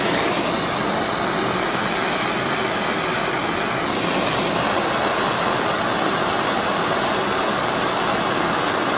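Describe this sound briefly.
Gas blowtorch flame hissing steadily.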